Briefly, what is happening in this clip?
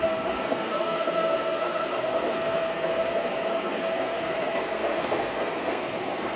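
Coupled pair of Deutsche Bahn ICE-T (class 411) electric trainsets rolling out past the platform after coupling.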